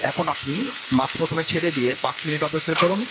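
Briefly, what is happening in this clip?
Hot oil sizzling steadily as two whole sarpunti (olive barb) fish shallow-fry in a pan.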